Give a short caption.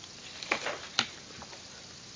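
Wooden craft stick stirring white school glue in a small plastic cup, knocking and scraping against the cup: faint scattered clicks.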